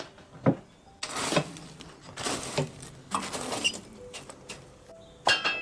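Metal shashlik skewers being handled: a few short scrapes, then one sharp ringing clink of metal on metal about two-thirds of the way through.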